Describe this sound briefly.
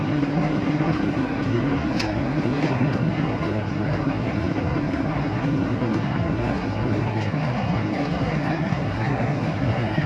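Steady drone of ship's machinery and ventilation heard in an engine control room, a constant hum with even noise that does not change, with a few faint clicks.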